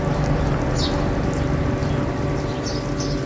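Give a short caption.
Water running under a steady hum, with small birds chirping now and then. The water is kept on a freshly poured concrete slab to hold it flooded while it cures.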